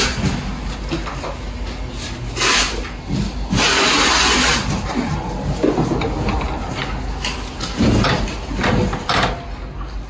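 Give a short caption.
Clicks, knocks and rubbing from an industrial sewing machine head being handled and adjusted by hand.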